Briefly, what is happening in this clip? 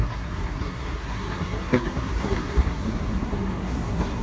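Greater Anglia passenger trains moving through station platforms.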